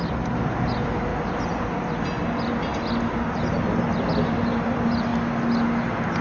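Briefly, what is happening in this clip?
A diesel locomotive engine running with a steady low hum.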